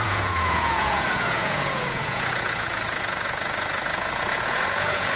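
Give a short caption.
Nissan D22's YD25 2.5-litre intercooled turbo-diesel four-cylinder idling and being revved in repeated short blips, the pitch rising and falling each time, with idle in between.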